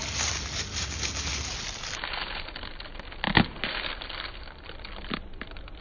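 Durian husk being pried apart by hand: soft crackling and rustling as the rind and pith tear, with one sharper crack about three and a half seconds in.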